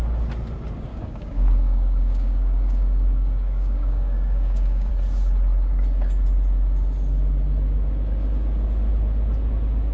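Scania truck's diesel engine running under way, heard inside the cab as a steady low rumble that steps up louder about one and a half seconds in and then holds.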